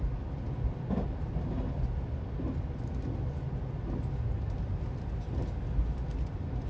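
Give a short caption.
Cabin running noise of a 383-series electric express train under way: a steady low rumble from wheels on rail, with a few sharper knocks.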